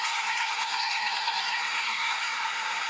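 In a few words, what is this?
reaming machine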